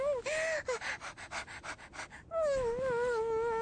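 A woman's voice imitating a happy puppy: a drawn-out, wavering whine, a quick run of panting breaths, then another long whine.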